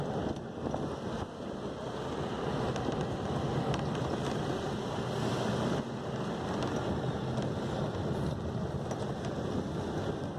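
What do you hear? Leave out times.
Bus driving along a gravel mountain road, heard from inside: a steady rumble of engine and road noise, with wind buffeting the microphone.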